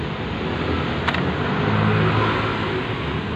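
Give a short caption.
Steady rushing background noise with a few light clicks and knocks as the CVT cover of a Yamaha Mio scooter is lifted off and the drive belt is handled.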